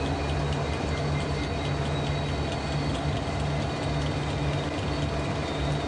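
Union Pacific SD60M diesel-electric locomotives passing at speed: a steady, pulsing engine drone with high steady whines over it, and light regular clicks of the wheels on the rail.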